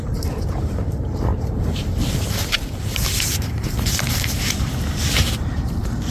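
Handling noise from a phone held against a shirt: low rumbling from the microphone rubbing on cloth, with a run of sharp clicks and scrapes in the middle as the phone is moved.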